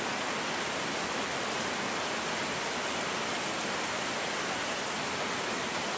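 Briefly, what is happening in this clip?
Heavy rain pouring steadily onto the ground, rooftops and a water-filled concrete basin, an unbroken dense hiss of many drops at an even level.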